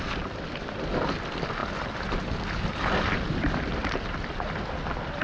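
Mountain bike riding fast down a wet, muddy trail: tyres running through mud and standing water, with wind on the microphone and scattered knocks and splatters as the bike goes over bumps.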